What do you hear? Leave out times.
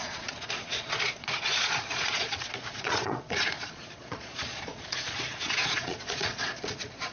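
Cardstock flaps handled on a cutting mat: heavy paper sliding, rubbing and rustling, with irregular light taps.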